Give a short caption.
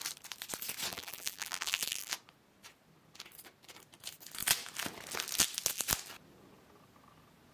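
Crinkly plastic lollipop wrapper crinkling and tearing as it is peeled off the candy, in dense crackling bursts.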